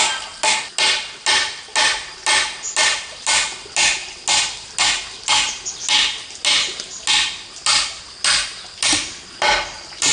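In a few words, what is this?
kitchen utensil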